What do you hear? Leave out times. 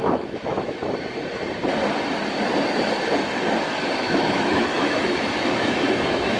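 Passenger train running along the rails, heard from an open coach window: wheels clattering over rail joints with a steady rush of air.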